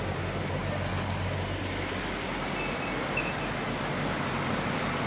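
Semi truck's diesel engine idling steadily, a low even hum under a steady hiss.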